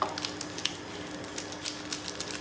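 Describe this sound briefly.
Plastic instant-noodle seasoning sachets crinkling as they are handled, opened and squeezed out.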